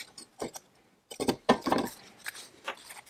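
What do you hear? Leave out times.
Metal chainsaw engine parts handled on a workbench: scattered clicks, taps and clinks.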